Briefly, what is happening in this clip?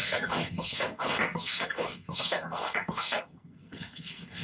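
Hand-operated vacuum pump drawing air out of a full body vacuum splint.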